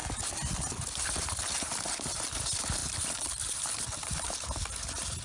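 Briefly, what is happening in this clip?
Pekin ducklings scrabbling against each other and the cardboard of their box: a dense patter of small clicks and taps over a low rumble.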